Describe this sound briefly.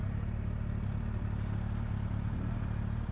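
Motorcycle engine idling steadily, without revving.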